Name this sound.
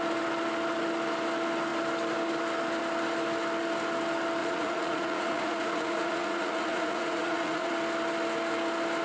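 lathe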